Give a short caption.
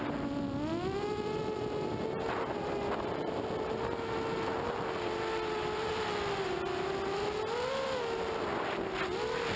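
Motors and propellers of an FPV quadcopter whining, heard from its onboard camera, the pitch rising and falling continuously with the throttle as it flies.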